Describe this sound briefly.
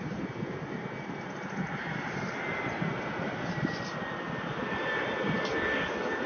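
Airbus A320-214's CFM56 jet engines on landing: a whine and engine noise that grow steadily louder as the airliner approaches, with the whine's pitch dropping as it passes.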